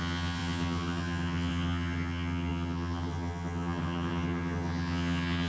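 Kubota L2501 tractor's diesel engine running steadily at a constant working speed while mowing with a finishing mower.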